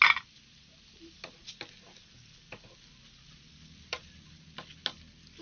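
Shrimp being turned in a frying pan with a wooden spatula: scattered light taps and scrapes against the pan. One louder clatter comes just after the start.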